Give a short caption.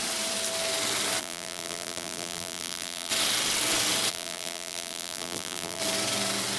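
Upright vacuum cleaner switched on.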